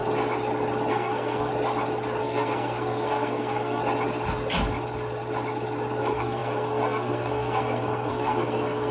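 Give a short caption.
Film projector running: a steady motor hum with the fast, even clatter of the film transport.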